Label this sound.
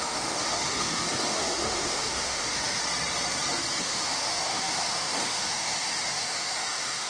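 steam train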